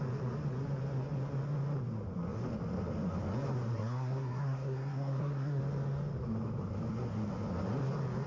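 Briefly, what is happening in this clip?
Outlaw kart engine heard onboard, running lap after lap on a short oval.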